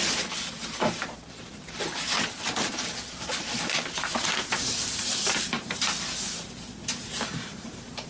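Sheets of folded paper being handled and turned over, rustling and crackling irregularly, with the sharpest crackle about four and a half seconds in.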